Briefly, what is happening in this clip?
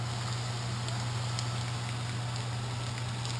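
Breaded fish fillets frying in hot oil in a skillet: a steady sizzle with scattered small pops, over a steady low hum.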